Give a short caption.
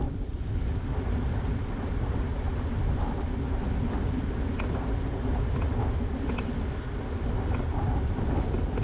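Wind buffeting a GoPro Hero 8 Black's microphone on a moving mountain bike, over the steady hum of knobby tyres rolling on a concrete path.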